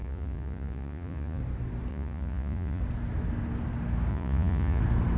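Street traffic: a steady low engine rumble with a faint hum, swelling slightly near the end, and a couple of sharp clicks right at the end.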